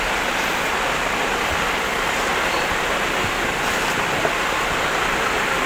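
A steady, even rushing hiss of background noise, with no distinct sounds standing out over it.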